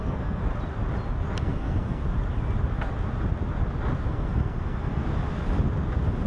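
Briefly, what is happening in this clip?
Wind rushing over the camera microphone, building steadily louder as the mountain bike picks up speed downhill on asphalt, with scattered clicks and rattles from the bike.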